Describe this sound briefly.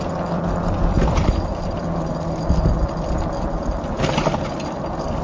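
Motorless ATV being pulled by a running husky team: the steady rolling rumble and rattle of its tyres and frame, with a few sharp knocks along the way.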